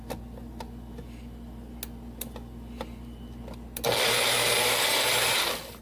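Countertop blender blending a thick homemade sauce, run in two pulses: it starts about four seconds in, runs loud for nearly two seconds, stops briefly, then starts again. Before it, a few light clicks of the jar and lid being handled.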